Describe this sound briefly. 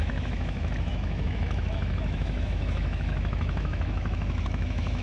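Engine of a small wooden river boat running steadily: a loud, even low drone.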